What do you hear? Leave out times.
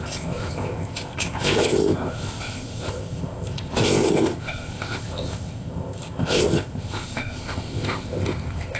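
A person slurping spicy mixed noodles.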